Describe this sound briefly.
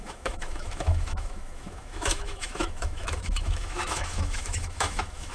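A cardboard trading-card blaster box being handled and opened by hand, with rustling and low bumps of handling and three sharp snaps.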